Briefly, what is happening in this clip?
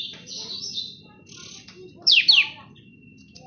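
Caged olive-winged bulbul (kapas tembak) singing. A run of quick, scratchy chattering notes comes first.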